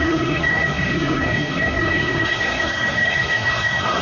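A vehicle running with a steady whine of several held tones over a low rumble; the lowest tone drops out about halfway through.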